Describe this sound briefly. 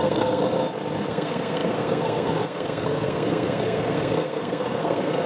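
Metal lathe turning a steel bar with a carbide tool: a steady machine hum with a few held whining tones.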